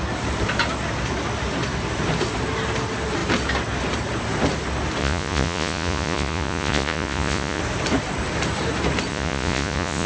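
Eight-line bottom-sealing cold-cutting plastic bag making machine running at speed: a steady mechanical clatter with sharp clicks at irregular intervals.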